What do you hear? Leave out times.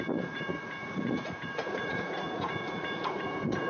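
Distant approaching train's locomotive air horn sounding a long, steady chord of several notes, with wind gusts buffeting the microphone.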